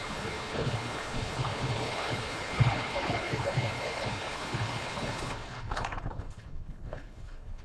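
Hand-held hair dryer blowing onto the charcoal of a chimney-cake grill to fan the coals: a steady rush of air with a thin motor whine, cutting off about six seconds in. A few sharp clicks or knocks follow.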